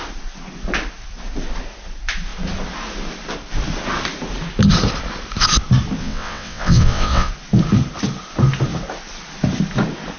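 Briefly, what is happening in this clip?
Footsteps and handling of debris on wooden floors littered with broken glass, paper and boxes: irregular crunches, knocks and clatters.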